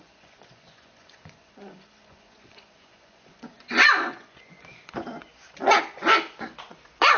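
Hungarian vizsla puppies barking at play: a few faint grunts, then four loud, high barks in the second half.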